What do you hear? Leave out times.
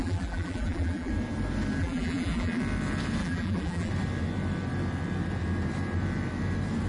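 Cordless electric pet hair clipper running steadily as it shaves a cat's coat.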